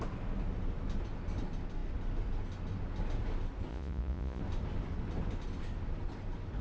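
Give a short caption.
Inside a moving city bus: the diesel engine running, with the body and fittings rattling and clattering over the road and tyres on a wet street.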